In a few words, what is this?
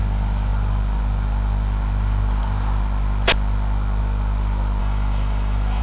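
game click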